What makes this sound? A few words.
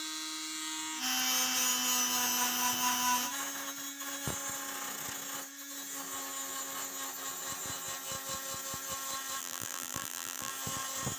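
die grinder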